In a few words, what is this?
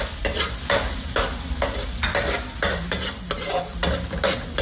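frying garlic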